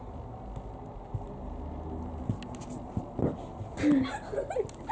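Two long-haired cats play-fighting on a wooden parquet floor: faint scuffling and light taps, then one sharp thump a little past halfway. A voice comes in over the last second and a half.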